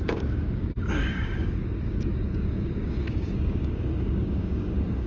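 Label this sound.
fishing rod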